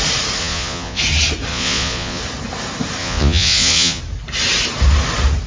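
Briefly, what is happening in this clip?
Large cardboard shipping box being pushed across a floor: a rough scraping rub that comes and goes in several shoves, with a few low thuds.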